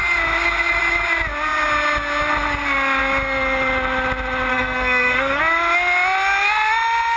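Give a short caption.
Pro Boat Voracity RC boat's brushless electric motor whining under load, with spray hissing.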